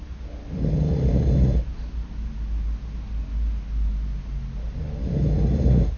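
A man snoring in his sleep, recorded on a snore-recording app: two long, heavy, rasping snores about four seconds apart, the first about half a second in and the second near the end, over a constant low rumble.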